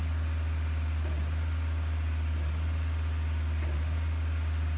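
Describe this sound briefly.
Engine of a concrete pump running steadily, a constant low drone that does not rise or fall.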